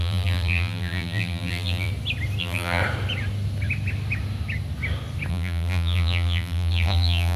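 Small birds chirping, with many short high chirps in quick runs, over a low steady rumble.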